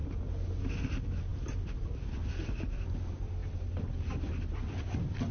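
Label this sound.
machine hum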